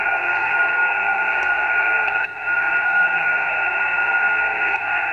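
KX3 transceiver's speaker giving out steady band hiss in sideband receive on 40 metres, with a steady single tone near the middle of the audio passband. There is a brief dropout about halfway through and a faint click near the end.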